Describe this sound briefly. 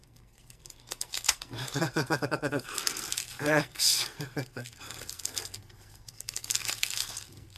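Trading-card box packaging and foil pack wrappers being torn open and crinkled by hand, a series of short rustling, tearing bursts as packs are ripped and cards pulled out.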